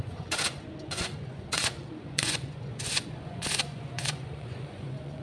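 Stick (SMAW) welding arc on thin steel tube, heard as short sharp crackles at about one or two a second over a low hum. The arc is being struck and broken repeatedly to bridge a wide gap.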